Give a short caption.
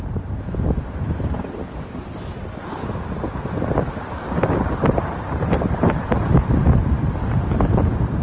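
Heavy wind buffeting the microphone of a camera filming from a moving car, with the car's running and road noise underneath.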